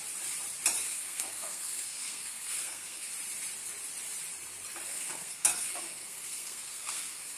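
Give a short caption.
Rice and vegetables frying with a steady sizzle while being stirred and tossed in a metal kadhai with a perforated steel spoon, the spoon scraping and clicking against the pan now and then.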